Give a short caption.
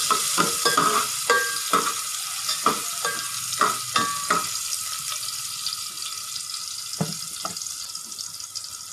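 Sliced garlic and ginger sizzling in hot oil in an aluminium pot as they fry toward golden brown.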